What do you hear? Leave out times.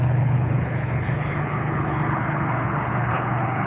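Steady outdoor city ambience: a continuous low hum and rush, typical of distant traffic.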